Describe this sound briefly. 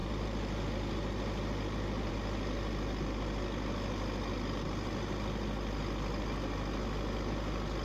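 Backhoe loader's diesel engine running steadily at a constant speed, with no revving.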